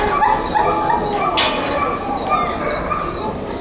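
A dog whimpering and yipping in short high-pitched calls, with a couple of sharp clicks in the first two seconds.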